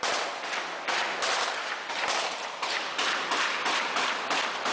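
Close gunfire: a rapid string of single shots, about three a second, each sharp crack followed by a short echoing tail.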